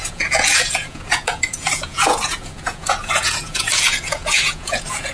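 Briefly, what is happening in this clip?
Cardboard mega box of trading cards being torn open and its foil-wrapped card packs handled.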